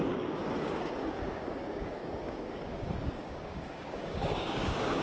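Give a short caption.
Surf washing in over a shallow coral reef flat.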